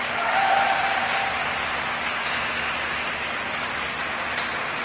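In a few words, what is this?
audience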